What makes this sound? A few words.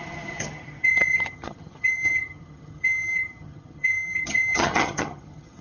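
microwave oven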